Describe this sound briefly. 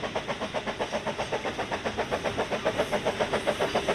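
Ffestiniog Railway George England saddle-tank locomotive No 2 Prince hauling a narrow-gauge train past.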